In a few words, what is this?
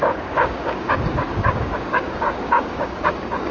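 dog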